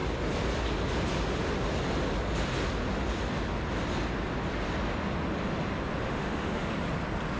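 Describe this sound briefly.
Steady rumble of bridge traffic, with a train on the tracks beside the walkway.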